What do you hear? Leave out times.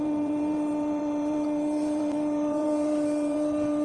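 Four-roll hydraulic plate bending machine running a programmed rolling cycle: its drive and hydraulic pump give a steady, even-pitched hum, with a few short knocks as the rolls and plate move.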